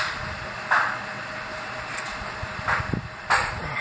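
A man breathing hard through a tissue held to his mouth, with a few short, sharp puffs of breath a second or two apart, from the burn of a raw Carolina Reaper chilli.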